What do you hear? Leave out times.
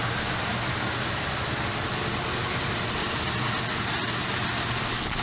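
Steady, even rush of air from an electric fan circulating air in a hoop house greenhouse.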